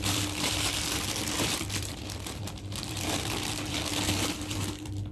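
Thin plastic bread bag crinkling and rustling as a hand rummages in it and pulls out slices, with a louder rustle just before the end.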